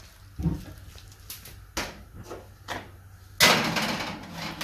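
A metal baking pan being handled and slid into an oven: a few light knocks and clicks, then a louder scraping rattle about three and a half seconds in as the pan goes onto the oven rack.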